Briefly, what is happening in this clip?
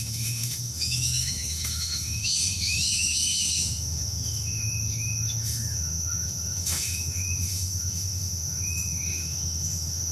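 Forest dusk chorus.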